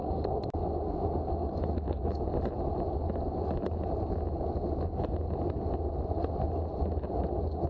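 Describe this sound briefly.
Wind rushing over an action camera's microphone on a moving road bike: a steady low rumble mixed with tyre and road noise, with a few faint ticks from bumps.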